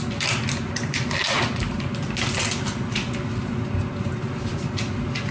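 Parmesan cheese being grated on a long rasp grater: a handful of irregular scraping strokes, the loudest about one and a half seconds in, over a steady low hum.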